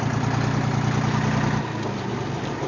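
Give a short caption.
Escort tractor's diesel engine running steadily as the tractor is driven.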